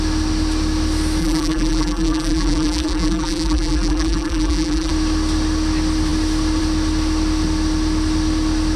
Sound effects > Vehicles
2005 New Flyer D40LF bus idling #2 (MiWay 0554)
I recorded the idling engine of a Mississauga Transit/MiWay bus. This is a recording of a 2005 New Flyer D40LF transit bus, equipped with a Cummins ISL I6 diesel engine and Voith D864.3E 4-speed automatic transmission. This bus was retired from service in 2023.
engine, isl, miway, d40lf, bus, flyer, 2005, cummins, transit, d40lfr, public, transmission, voith, truck, idle, new, transportation, mississauga, d40